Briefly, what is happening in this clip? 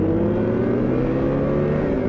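Triumph Daytona sportbike engine heard from the saddle while riding.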